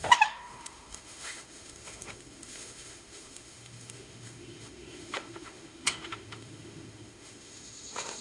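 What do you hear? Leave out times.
Scattered light metal clicks and knocks as washers, clevis pins and hairpin clips are fitted to a riding mower deck's hanger linkage by hand.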